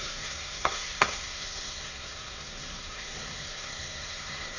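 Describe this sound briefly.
Ground meat with diced carrots and potatoes sizzling in a frying pan while a spatula stirs it, with many sharp clicks and scrapes of the utensil against the pan.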